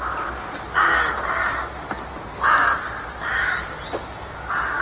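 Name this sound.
crow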